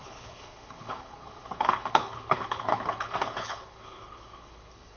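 Metal sockets and hand tools clinking and rattling as a hand rummages through a toolbox and a cluttered workbench, a quick flurry of clicks through the middle.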